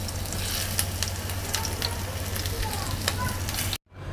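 Arbi-leaf pakode (sliced colocasia leaf rolls in gram-flour batter) shallow-frying in hot oil in a pan, being fried a second time: a steady sizzle with scattered sharp crackles. It cuts off suddenly near the end.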